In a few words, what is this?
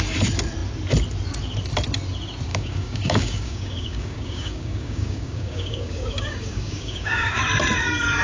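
rooster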